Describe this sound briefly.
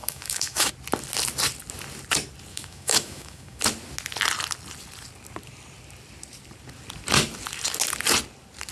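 Hands squeezing, pressing and stretching glossy glitter slime.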